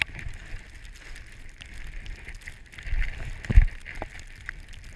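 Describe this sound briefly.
Skis hissing and scraping through fresh snow on a downhill run, a steady rough rushing with frequent small clicks and knocks and an occasional louder thump.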